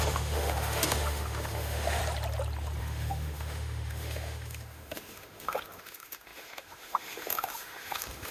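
Flowing river water with a steady low rumble that cuts off about five seconds in. After that come quieter scattered small splashes and clicks of water around a king salmon held on a stringer in the shallows.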